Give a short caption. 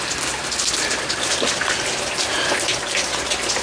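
Light rain pattering: a steady, irregular scatter of small drop ticks.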